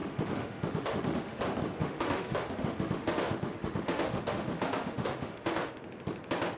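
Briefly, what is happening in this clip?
Many machine guns firing at once from a firing line: dense, overlapping bursts of fully automatic fire with no break.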